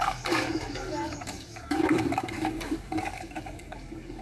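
A dove cooing in two runs of low, repeated notes, with a sharp knock about one and a half seconds in.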